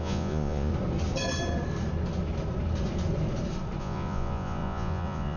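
HTM GTL8 articulated tram running along its track, heard from inside: a steady low rumble with faint clicks from the wheels, and a brief high-pitched whine about a second in.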